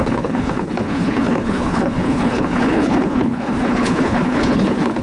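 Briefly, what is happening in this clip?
Running noise of an electric passenger train at speed, heard from inside the carriage: a steady rumble of wheels on rail with rapid, irregular rattles and clicks.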